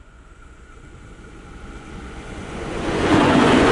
Train Passing By Medium Fast Speed L to R Night Amb
Multiple takes of a train passing by.
Locomotive, Railway, Field-Recording